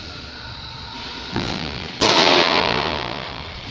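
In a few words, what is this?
baseball catch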